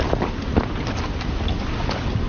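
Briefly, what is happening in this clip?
Off-road vehicle driving along a rough dirt-and-gravel trail.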